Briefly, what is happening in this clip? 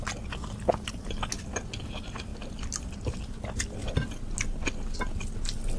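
Close-up eating sounds: fingers squishing and mixing rice with dal on a plate, and chewing with wet mouth clicks and smacks. The clicks come irregularly throughout.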